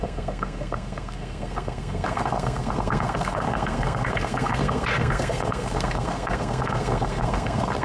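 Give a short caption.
Pot of spicy beef tripe stew (gopchang jeongol) boiling, a soft, dense bubbling and popping of broth.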